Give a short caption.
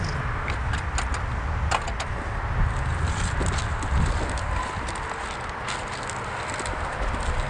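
Wind buffeting the microphone, with scattered light clicks and rattles from a small one-row push corn planter being worked along a row of soil.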